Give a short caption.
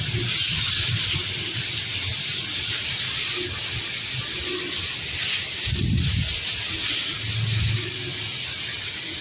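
A sock loaded with Autosol metal polish rubbed back and forth over the Benelli TNT 600's metal exhaust header pipes, making a hissing rubbing noise in irregular strokes with occasional louder scuffs.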